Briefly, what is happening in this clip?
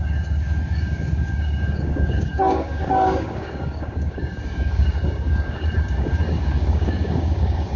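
Diesel locomotive approaching and sounding its air horn.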